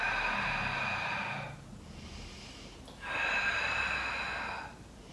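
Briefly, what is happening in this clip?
A woman breathing audibly and slowly in a steady rhythm.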